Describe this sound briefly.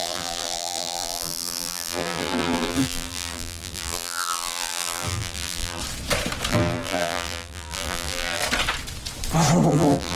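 Soda-fountain utensils being handled.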